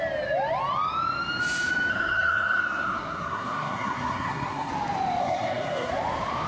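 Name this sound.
fire truck siren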